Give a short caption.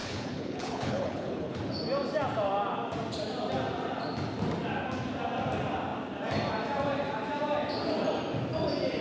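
Basketball game in a large echoing gym: the ball bouncing on the hardwood court, footsteps and short sharp knocks, and players calling and shouting indistinctly throughout.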